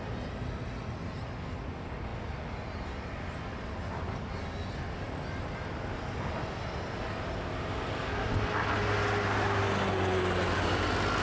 Erchong Floodway, Sanzhong District, New Taipei City - Traffic noise
Traffic noise, Remote control car, Zoom H4n+Rode NT4
12 February 2012, 16:46